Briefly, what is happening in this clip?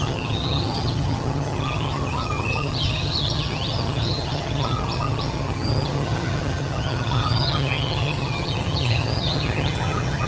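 Outdoor ambience.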